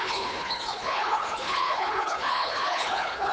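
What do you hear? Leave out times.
Live college basketball play on a hardwood court.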